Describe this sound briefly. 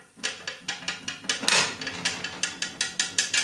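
Warped 10 mm stainless steel plate rocking on a steel bench as its raised corner is pressed down and let go, clanking metal on metal.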